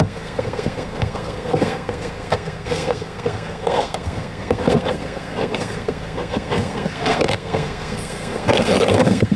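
Irregular clicks, knocks and scraping rustles as a dirty pleated cabin air filter is worked out of its plastic housing by hand. The scraping is loudest near the end as the filter comes free.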